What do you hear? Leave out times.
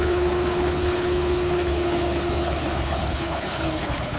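Merlo P40.17 telehandler's diesel engine running at raised revs while the boom is worked, its pitch dropping and climbing back a few times.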